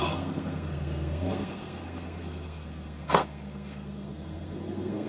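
Ford Mustang Shelby GT350's 5.2-litre flat-plane-crank V8 running steadily, briefly a little louder for about a second and a half near the start. A single sharp knock comes about three seconds in.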